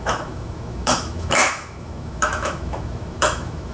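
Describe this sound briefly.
Sharp metal clicks of a small flat IKEA wrench knocking on a threaded metal anchor as it is turned a bit at a time into the bed leg.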